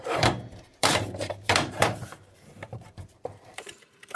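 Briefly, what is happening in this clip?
Sheet-metal cover of a KVM switch being slid off its chassis by hand.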